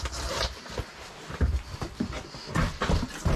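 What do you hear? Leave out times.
Someone squeezing through a tight cave passage: irregular scrapes and knocks of body and gear against rock, with heavy breathing.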